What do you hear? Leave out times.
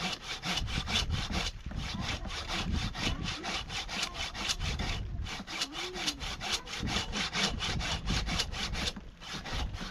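Wood being sawn by hand.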